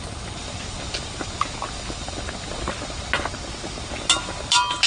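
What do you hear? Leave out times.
Metal chopsticks and a spoon clinking against stainless steel bowls in three short clusters, the last one briefly ringing, with faint chewing in between.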